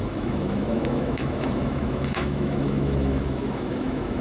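Soft rubber stress ball being stretched and squeezed by hand, with two sharp snaps about a second apart, the second louder.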